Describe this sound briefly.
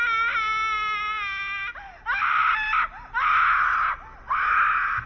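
A young woman's high-pitched excited screaming.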